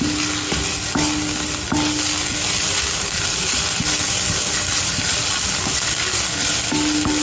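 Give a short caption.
Chopped onion and green chillies frying and sizzling in oil in a stainless steel pan while a spatula stirs and scrapes them across the pan, with frequent light taps and scrapes on the metal. The onions are being sautéed towards golden brown.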